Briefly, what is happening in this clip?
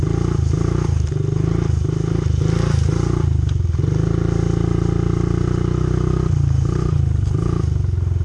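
Dirt bike engine ridden across a field.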